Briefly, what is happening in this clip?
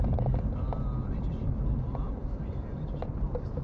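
Inside a moving car: steady engine and road rumble while driving.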